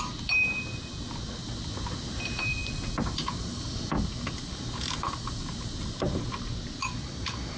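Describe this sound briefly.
Light metallic clicks and taps from a hand wrench turning a bolt on the thermostat housing of a 5.7-litre Hemi V8, running the bolt in. The clicks come irregularly.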